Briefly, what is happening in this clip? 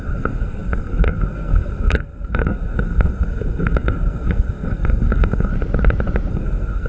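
4x4 driving slowly over a rough dirt forest trail, heard from inside the cab: a steady low engine and road rumble with frequent sharp knocks and rattles as it bounces over the uneven ground.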